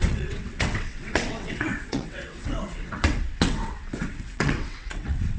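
Repeated heel kicks from the floor into a handheld foam kick shield: a run of thuds about two a second, some harder than others.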